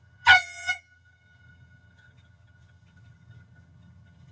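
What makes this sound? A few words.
horn and pistol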